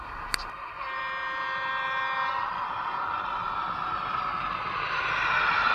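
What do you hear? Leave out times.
A click.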